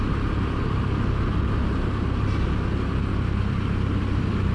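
Motorcycle cruising at a steady speed: an even, low engine drone mixed with wind and road noise.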